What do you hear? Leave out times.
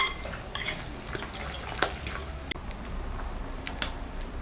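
A spoon stirring a wet mixture in a glass mixing bowl, with a few sharp ringing clinks of the spoon against the glass.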